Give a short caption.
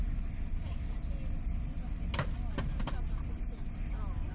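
Cabin noise of an SJ X2000 high-speed train at speed.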